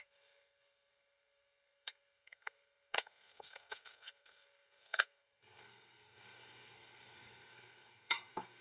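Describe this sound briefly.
Kitchen clatter of frying pans and a spatula being handled: scattered clicks and knocks.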